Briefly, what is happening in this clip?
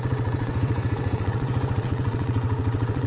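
ATV (four-wheeler) engine running steadily while riding across grass, with a rapid, even beat.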